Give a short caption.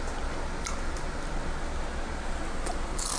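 Close chewing of a mouthful of pizza topped with Flamin' Hot Cheetos.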